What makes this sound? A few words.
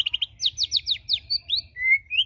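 shama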